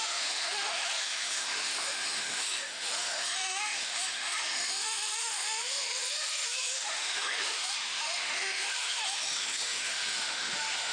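Several radio-controlled off-road buggies racing around a dirt track, their small motors running high-pitched and constantly rising and falling in pitch as they accelerate and back off.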